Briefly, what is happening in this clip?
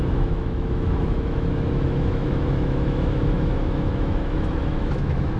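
Volkswagen Caddy 2.0 TDI four-cylinder turbodiesel pulling hard under full-throttle acceleration, heard from inside the cabin.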